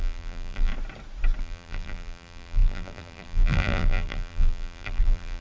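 Footsteps thudding and crunching on a rocky dirt trail under a carried canoe, with small knocks and creaks from the canoe riding on the portager's shoulders. A louder scuffing rustle comes about three and a half seconds in.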